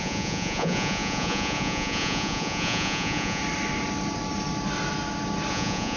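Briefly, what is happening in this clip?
Steady machinery hum and hiss of a metal-working shop floor.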